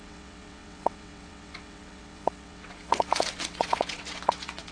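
Packages of soft-plastic fishing baits being handled on a table: a couple of single sharp taps, then from about three seconds in a quick run of plastic crinkles and clicks, over a steady electrical hum.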